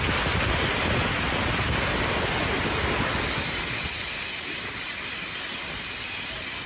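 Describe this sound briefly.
Passenger train rolling slowly into a station, heard from a coach window.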